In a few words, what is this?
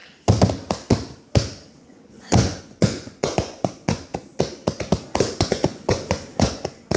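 finger tapping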